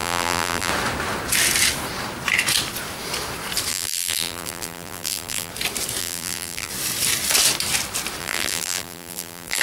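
Intermittent rustling and crinkling from hands handling small parts and materials, with scattered small clicks. The loudest is a sharp rustle just before the end.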